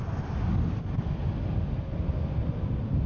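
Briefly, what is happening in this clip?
Airbus A330's twin jet engines at high power on the takeoff roll: a loud jet roar with whining fan tones.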